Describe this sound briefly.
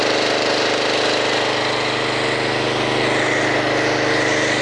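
Pressure washer running and spraying car-wash soap through an MTM foam cannon.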